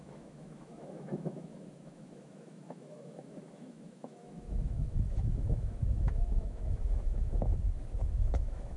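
Wind buffeting the microphone: a loud low rumble that starts suddenly about halfway through and keeps on. Faint taps and scrapes of a climber's hands and shoes on the rock sit underneath.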